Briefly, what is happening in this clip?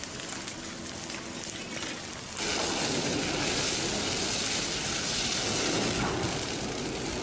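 Advancing a'a lava flow crackling, clinking and crunching as hardened blocks break off and tumble.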